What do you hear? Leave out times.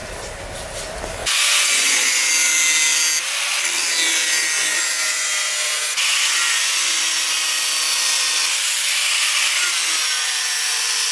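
Angle grinder with a thin cut-off disc cutting through an old steel circular saw blade, throwing sparks. Its whine wavers up and down in pitch as the disc works through the cut.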